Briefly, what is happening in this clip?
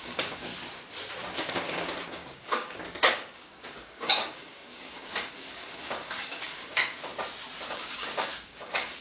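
A paintbrush drawing with thin ochre oil paint on a textured canvas: the bristles rub and scratch across the weave in short, irregular strokes.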